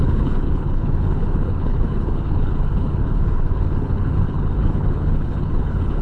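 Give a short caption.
Honda Rebel 1100 DCT's parallel-twin engine running steadily at a cruising speed of about 35 mph, mixed with the rush of wind noise from riding.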